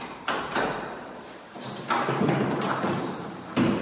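A room door being unlocked and pushed open: four sharp clunks at irregular intervals, each with a short ring after it.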